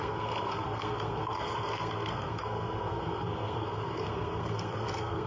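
Light, irregular tapping clicks like typing, most frequent in the first three seconds and sparser after, over a steady low background hum.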